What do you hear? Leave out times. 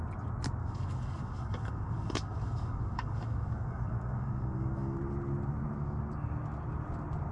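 A steady low motor hum, engine-like, with a few light clicks and ticks from small tackle being handled.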